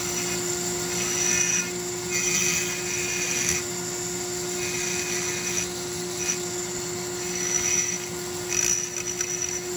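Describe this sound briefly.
High-speed rotary tool with a small burr grinding out the transfer ports of a Homelite Super XL-130 chainsaw.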